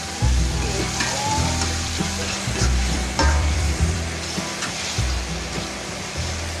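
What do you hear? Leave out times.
Chilli spice paste sizzling in hot oil in a steel wok while a metal spatula stirs it. The spatula clacks and scrapes against the wok.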